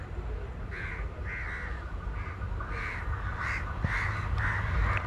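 Crows cawing again and again, about two calls a second, over the low rumble of an approaching WDM3A diesel locomotive that grows louder toward the end.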